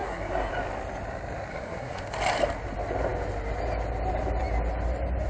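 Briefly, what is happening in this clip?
Off-road vehicle engines running, a GAZ-66 truck's and a Lada Niva's.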